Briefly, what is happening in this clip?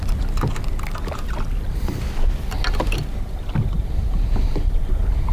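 Wind rumbling on the microphone and water lapping around a small fishing boat.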